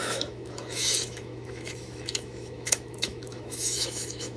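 Close-miked eating sounds: noodles slurped and chewed, soft wet mouth sounds with a few small clicks, over a steady low hum.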